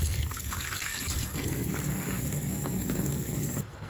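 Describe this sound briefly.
A foamy scrubber sponge scrubbing a soapy stainless-steel saucepan in a metal sink.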